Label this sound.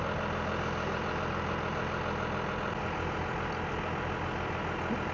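vehicle engine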